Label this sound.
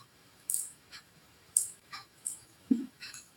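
medicine bottle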